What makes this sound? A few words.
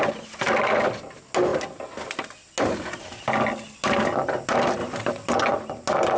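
wood chopping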